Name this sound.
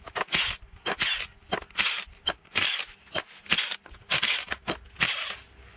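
metal parts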